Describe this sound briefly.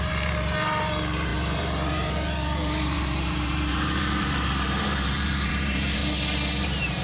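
Radio-controlled model helicopter flying, its rotor and motor giving a steady whine.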